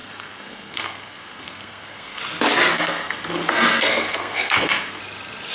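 Light knocks and a clatter of a hot glue gun and small hard objects being set down and moved on a wooden tabletop. There is a single small click about half a second in, then several knocks from about two and a half seconds in.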